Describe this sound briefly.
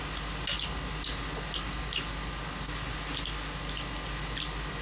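Eating sounds of raw shrimp being bitten, sucked and chewed: scattered short smacking clicks and a few longer sucking noises, over a steady low hum.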